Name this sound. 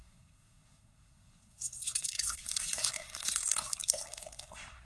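pouring liquid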